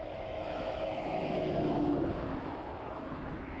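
A truck passing on the road. Its engine and tyre noise swells to a peak about halfway through and drops in pitch as it goes by, over steady wind rumble on the bike-mounted microphone.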